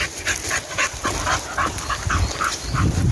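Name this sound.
dog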